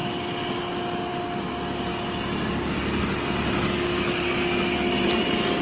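Ecovacs Deebot robot vacuum running at maximum suction as it sweeps and mops a hard floor: a steady hum with a constant tone, rising slightly in level about halfway through.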